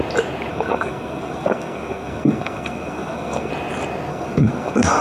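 A person chewing food close to a clip-on mic, with small scattered mouth clicks. Near the end come two low thumps close together, the first the loudest sound.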